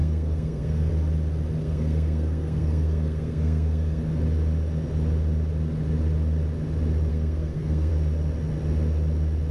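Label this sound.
turboprop engine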